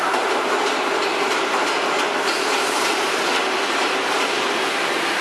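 Injection moulding machine and its in-mould-labelling robot running during bucket production: a loud, steady mechanical noise with light irregular clicks.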